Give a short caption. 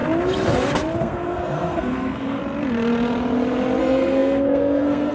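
Car engine accelerating hard through the gears.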